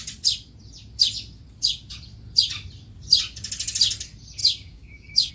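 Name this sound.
sparrow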